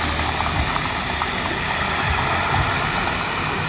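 Whole seasoned fish deep-frying in a large wok of hot oil: a steady sizzle, over a low rumble.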